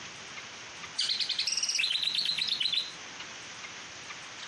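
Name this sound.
bird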